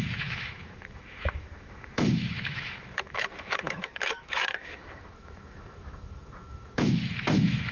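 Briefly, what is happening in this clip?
Rifle shots, four loud cracks spaced unevenly, each trailing off in a long rolling echo.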